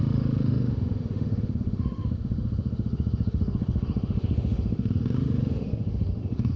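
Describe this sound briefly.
Dual-sport motorcycle engine running at low speed and being revved in blips over rough dirt.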